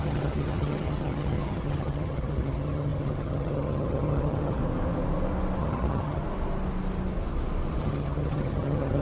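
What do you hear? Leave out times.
In-cabin sound of a 2007 VW GTI's turbocharged 2.0-litre four-cylinder being driven hard at track pace.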